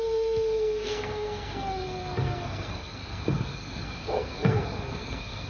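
A long, drawn-out howl: one held note that slowly sinks in pitch and fades out about two and a half seconds in. A few faint knocks follow in the quieter second half.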